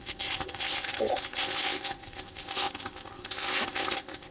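Plastic wrapper of a Bowman Draft card pack crinkling in the hands as it is torn open, an irregular run of rustles and crackles.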